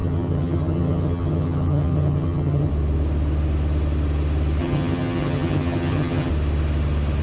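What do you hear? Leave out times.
Single-engine light aircraft's piston engine and propeller droning steadily, heard from inside the cockpit.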